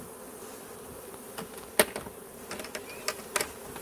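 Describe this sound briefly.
A swarm of honeybees humming steadily around and inside a hive box as they are being hived. A few sharp taps cut through the hum.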